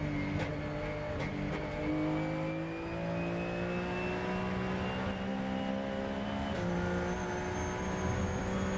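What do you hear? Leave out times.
Onboard sound of a Porsche 997 GT3 Cup's flat-six race engine under hard acceleration, the pitch climbing through each gear and dropping at every shift. A high whine rises and falls along with the engine.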